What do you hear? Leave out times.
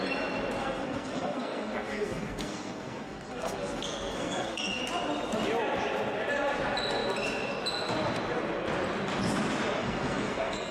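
Floorball play in an echoing sports hall: many short high squeaks of shoes on the wooden floor, scattered knocks of sticks and the plastic ball, and indistinct players' voices calling out.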